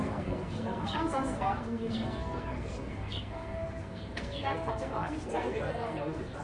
Marzilibad, Kaffee mit Badgeplauder
Marzilibad, Bern, Kaffee, Gelato für Kinder, Geplauder über kaltes Wasser der Aare